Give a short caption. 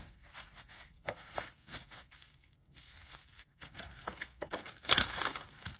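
Plastic cling wrap crinkling and rustling as it is wrapped and pressed around a sandwich.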